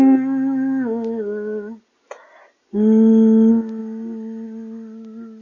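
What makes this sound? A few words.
humming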